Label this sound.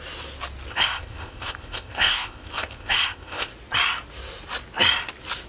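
knife chopping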